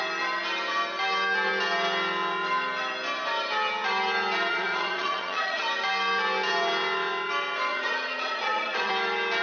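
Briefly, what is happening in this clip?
A ring of eight Gillett and Johnston church bells, cast in 1954, rung full circle in change ringing: a steady, even run of overlapping bell strokes with a long, mellow hum. The sound starts abruptly.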